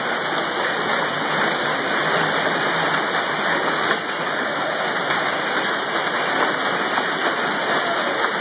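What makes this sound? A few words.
hailstorm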